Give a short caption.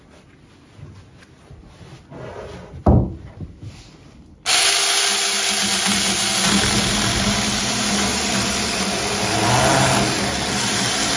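A Saker 20V cordless mini chainsaw cuts wood.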